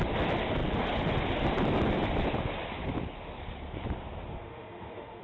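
Wind buffeting the microphone and water rushing past a fast-moving inflatable boat; the noise drops off about halfway through as the boat eases off.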